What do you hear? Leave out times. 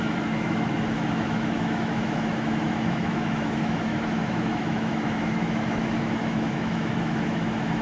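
Crane truck's diesel engine running steadily at raised revs to drive the Hiab knuckle-boom crane's hydraulics: a constant, unchanging drone with one strong steady hum.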